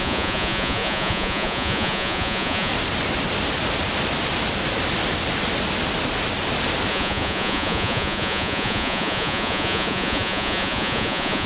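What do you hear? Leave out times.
Water pouring over a mill-dam weir in a wide sheet and crashing into white water below: a loud, steady rush with no breaks.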